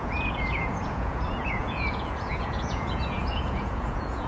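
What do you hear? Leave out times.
Steady hum of distant city traffic with small birds chirping and twittering on and off above it.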